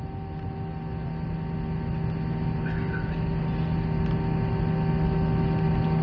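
Cabin noise of an Airbus A321-231 rolling on the ground, heard from a seat over the wing: the steady hum of its IAE V2500 turbofans over a low rumble, getting gradually louder.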